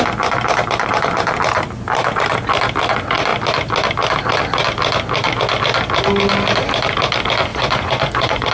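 Hand-held trigger spray bottle pumped in quick, light, partial trigger pulls, a rapid run of clicks and spritzes of isopropyl alcohol onto wet epoxy, with a short pause about two seconds in. The light trigger pulls give large and small drops, which break the colours of the pour into circles.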